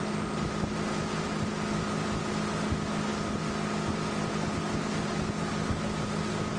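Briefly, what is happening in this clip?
Tow boat's engine running at steady speed with a constant hum, over the rush of the wake and wind buffeting the microphone.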